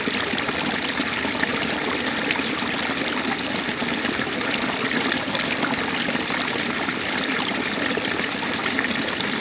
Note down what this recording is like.
Der Klang eines kleinen Bachs, der parallel zu dem früheren Schienenweg liegt, der nun zu einem asphaltierten Fahrradweg umgenutzt wurde. Das Wasser des Bachs stammt aus dem Ablauf des nahe liegenden ehemaligen Eisenbahntunnels. The sound of a small stream flowing parallel to the former railway tracks, that are now asphalted and used as a bicycle trail. The water of the stream exits from an former railway tunnel nearby.